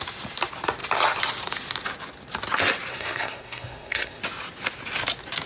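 A paper CD sleeve crinkling and rustling in the hands as photo cards and stickers are slid out of it, with small clicks of card on card. The loudest rustle comes about two and a half seconds in.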